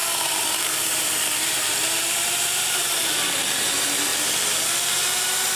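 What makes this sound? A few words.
buzzsaw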